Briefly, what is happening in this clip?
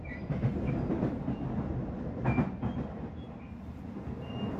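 Odakyu 3000 series electric train heard from inside a motor car: the whine of its Mitsubishi IGBT-VVVF inverter and fully enclosed traction motors rises in pitch as it accelerates, over the rumble of wheels on rail.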